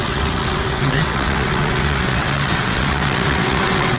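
Honda Pilot SUV's engine running as the vehicle rolls slowly past close by: a steady hum over a low rumble that cuts off suddenly at the very end.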